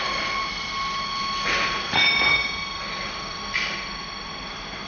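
Metal struck three times, the loudest knock about halfway, each leaving a long, high ringing that hangs on. Tools are knocking on a freshly cast concrete-mixer drum ring as the moulding sand is broken away from it.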